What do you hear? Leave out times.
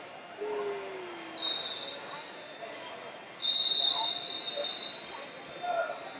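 Referees' whistles blowing in a large echoing gym: five steady shrill blasts.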